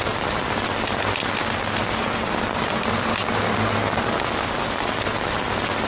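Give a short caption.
Steady rain pattering on a tent roof.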